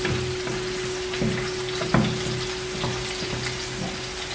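Sizzling in a stainless steel pan on the stove while a wooden spatula stirs thick teriyaki sauce, with a few sharp clicks of the spatula against the pan.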